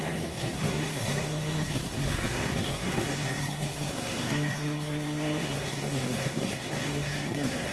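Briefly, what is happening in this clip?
Electric motor of a homemade grass cutter built from a 680-watt angle grinder, running steadily while it cuts weeds.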